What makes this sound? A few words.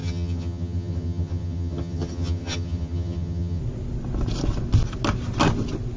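paper handling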